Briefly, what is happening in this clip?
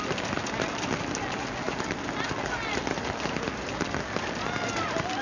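Steady hiss of rain with fine drop ticks, with a few distant voices calling out on and around the field.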